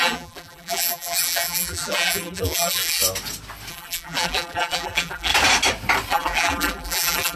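Irregular metallic clinks and clatter of fittings and tools being handled at a Quik-Shot CIPP inversion unit while the calibration tube is being set up.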